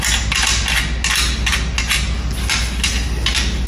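Irregular sharp metallic clicks and taps, about a dozen, as a screw and the joined sections of a metal flagpole are handled.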